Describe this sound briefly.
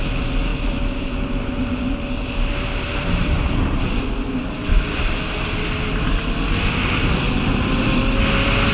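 Honda 420 ATV's single-cylinder four-stroke engine running at speed, its pitch rising and falling with the throttle, with wind rushing over the microphone.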